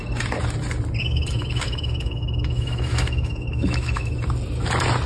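A cricket trilling, a high, even pulsing chirp that breaks off briefly about a second in and then runs on before stopping near the end. Light taps and scuffs come through now and then, one louder near the end.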